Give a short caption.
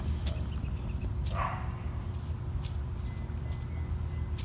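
Outdoor ambience with a steady low rumble and scattered light ticks.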